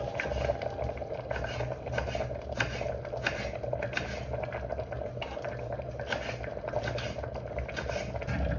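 Kitchen knife slicing a tomato on a wooden cutting board, the blade knocking on the board in irregular single strokes about once a second. Under it runs the steady sound of a covered pot boiling on the hob.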